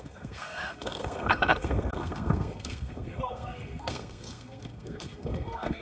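Several people's voices calling out, too unclear to make out as words, over a steady low rumble.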